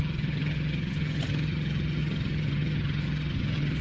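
Engine of a Búfalo two-wheel walking tractor (motocultivador) running steadily while tilling ground, a constant low throb with no change in speed.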